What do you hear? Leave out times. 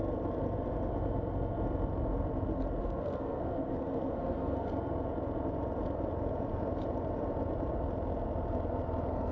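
Steady engine and road noise of a moving vehicle.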